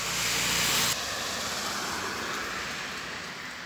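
Road traffic on a street: a car passing by, its tyre hiss slowly fading away. About a second in, a louder rushing noise cuts off suddenly.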